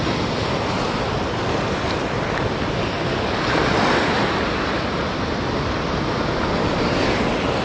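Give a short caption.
Ocean surf surging and breaking against a rocky shoreline, a steady wash of noise that swells louder several times as waves come in.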